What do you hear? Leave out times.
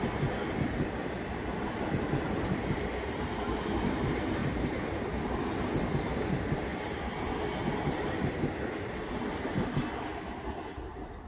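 Long Island Rail Road M7 electric multiple-unit train passing close by.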